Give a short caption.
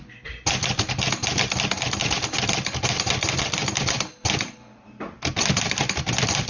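Olivetti Lettera 32 manual portable typewriter being typed on: runs of rapid key strikes, separated by short pauses, as the typebars hit the paper on the platen.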